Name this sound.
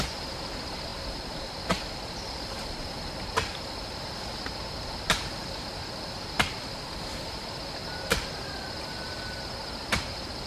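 digging tool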